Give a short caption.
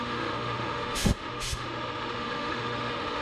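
Vertical milling machine running steadily, its spindle turning a carbide tool that cuts a V groove along an aluminum bar. A few sharp clicks or knocks break in.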